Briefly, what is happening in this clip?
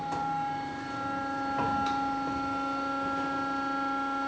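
Underfloor wheel lathe turning a steam locomotive's leading-axle wheels to re-profile flanges that had worn too sharp.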